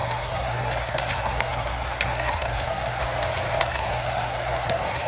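HO scale model passenger cars rolling along model railroad track: a steady rolling hum with many light, irregular clicks of the small wheels over the rail joints.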